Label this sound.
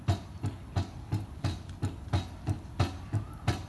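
exercise machine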